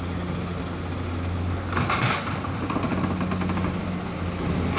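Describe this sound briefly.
Diesel dump truck engines running at a steady idle.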